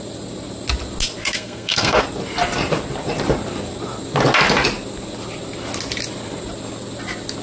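Small workbench handling sounds from a wire and small hand tools: a few sharp clicks and taps about a second in, a short scrape around four and a half seconds, and a couple of faint clicks later.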